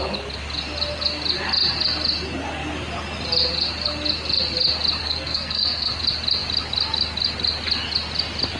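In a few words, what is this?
insect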